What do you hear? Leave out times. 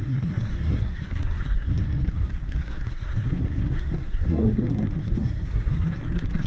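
Helmet-camera ride sound of a Santa Cruz Bronson mountain bike descending rocky singletrack.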